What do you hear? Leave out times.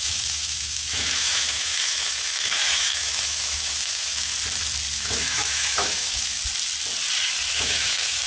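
Balls of ground beef mixed with breadcrumbs sizzling on a hot Blackstone flat-top griddle while a metal spatula presses them flat, with a few scrapes and knocks of the spatula on the steel.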